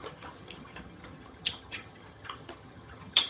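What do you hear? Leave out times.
Close-up eating sounds from a person picking at and chewing fried chicken: scattered soft clicks and mouth smacks.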